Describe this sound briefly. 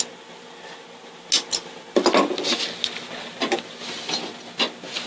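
Irregular light clicks and clacks, with a few sharper knocks, from an old Singer treadle sewing machine being handled and tried just after its drive belt has been tied on. There is no steady running rhythm.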